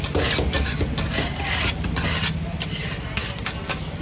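Egg sizzling and crackling on a hot flat-top griddle as bread rolls are pressed down onto it, over a steady low hum.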